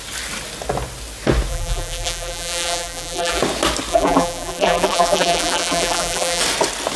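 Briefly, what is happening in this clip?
Trading card packs of 2020 Panini Stars and Stripes baseball being torn open and their wrappers crinkled, with cards and cardboard boxes handled in between. A string of sharp clicks and taps, with several longer stretches of crinkling.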